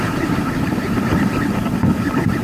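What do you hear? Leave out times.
Ocean surf washing up the beach, with wind rumbling on the microphone and a faint steady high tone.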